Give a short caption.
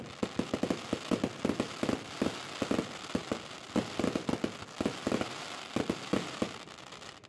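Fireworks display.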